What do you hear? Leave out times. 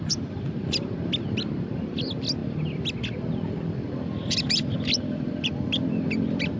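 A caged sogon bird giving short, sharp, high chirps at irregular intervals.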